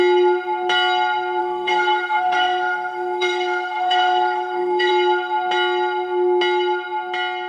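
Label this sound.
church bell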